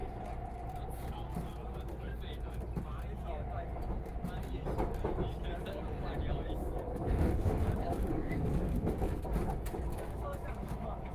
Beitou District, Taipei City - In the subway